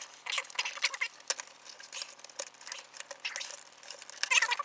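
Plastic parts of a smoke detector's housing clicking and squeaking as it is handled and unscrewed with a screwdriver: an irregular series of quick clicks and short squeaks.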